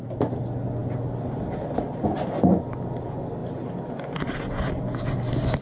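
Plastic lure packaging and a cardboard box rustling and clicking as tackle is handled, with a cluster of sharp clicks near the end. Under it runs a steady low hum.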